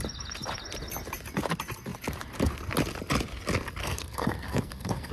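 Horses' hooves clip-clopping, a string of irregular hoof strikes as several horses move along.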